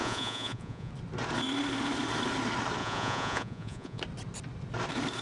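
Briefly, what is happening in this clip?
Mini metal lathe facing a mild steel disc: a tool cutting the steel over the running motor. The cutting comes in four stretches with short quieter breaks between them.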